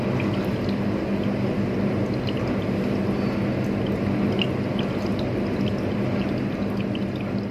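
Aquarium water circulating through a betta tank: a steady trickling and dripping with small plinks, over a low steady hum. It eases off near the end.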